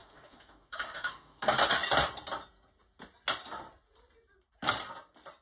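An HPM ceiling fan's bent blades and motor housing clattering and banging on a concrete floor as the fan is shoved about: a run of sharp knocks, loudest in a cluster about one and a half seconds in.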